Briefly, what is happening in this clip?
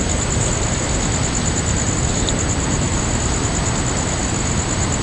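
Crickets trilling in a steady, rapidly pulsing high-pitched chorus over a constant low rumble of background noise.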